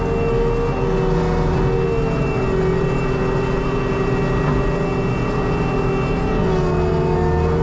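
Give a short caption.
ASV RT120 compact track loader's diesel engine running hard with its Fecon forestry mulcher head spinning: a steady heavy drone with a whine that wavers slightly in pitch.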